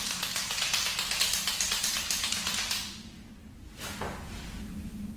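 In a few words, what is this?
chalk marker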